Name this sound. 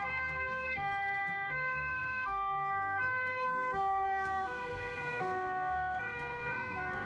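siren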